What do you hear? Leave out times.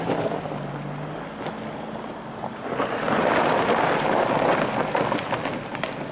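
A Mitsubishi ASX SUV driving slowly off-road over dirt and a bed of logs.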